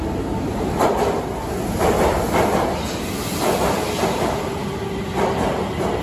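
Osaka Metro 30000-series subway train running into an underground station, a steady rumble with repeated wheel clacks over rail joints about once a second.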